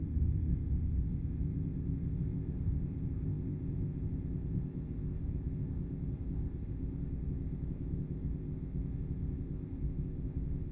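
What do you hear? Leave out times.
Cabin noise inside a Boeing 737-800 on final approach: a steady low rumble of airflow and the CFM56-7B engines, with faint steady tones above it.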